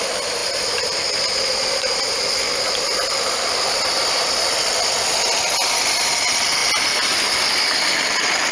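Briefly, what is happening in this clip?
Live-steam model steam tram hissing steadily as it runs, hauling a rake of small wagons whose wheels clatter lightly on the track.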